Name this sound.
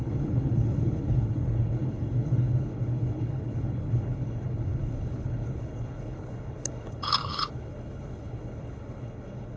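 car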